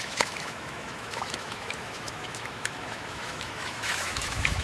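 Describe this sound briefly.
Shallow floodwater sloshing and trickling.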